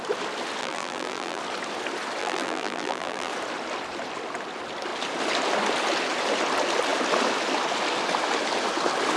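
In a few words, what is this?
water waves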